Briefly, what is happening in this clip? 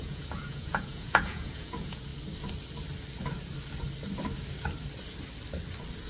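Wooden spoon stirring and scraping diced celery, carrot and onion in an enamelled cast-iron pot as flour is cooked into the butter and vegetables, with a faint sizzle and scattered light clicks of the spoon.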